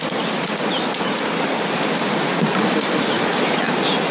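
Date palm sap boiling hard in a wide, shallow metal pan: a steady frothy bubbling hiss with scattered sharp pops and crackles.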